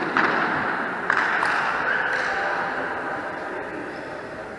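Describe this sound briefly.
Several people shouting at once.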